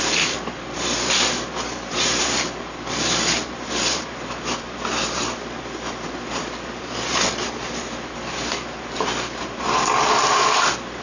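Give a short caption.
Utility knife shaving and scraping a small wooden block.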